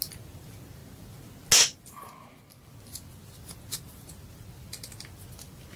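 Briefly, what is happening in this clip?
Side cutters snipping through the plastic holder of an 18650 battery pack.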